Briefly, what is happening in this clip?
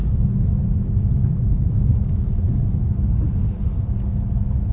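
Steady low rumble with no speech, even in level throughout, the kind of background heard on a small boat at sea.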